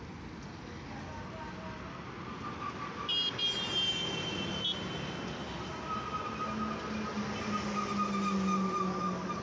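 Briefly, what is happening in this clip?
Steady outdoor street traffic noise with vehicles running by.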